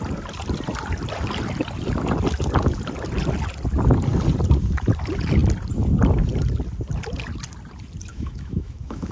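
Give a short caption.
A plastic kayak being launched off a sand bank.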